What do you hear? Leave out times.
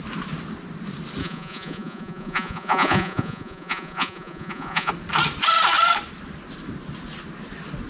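Insects droning steadily with a high, even whine. Over it, knocks and a short scrape from a coil of black plastic water pipe being handled on a wooden reel stand.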